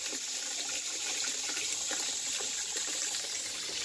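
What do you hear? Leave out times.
Submersible sewage sump pump running in a bucket of blasting slurry, humming steadily while the water churns and splashes.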